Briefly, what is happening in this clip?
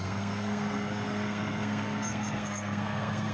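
Caterpillar D6R XL bulldozer's diesel engine working under load as the dozer pushes soil with its blade.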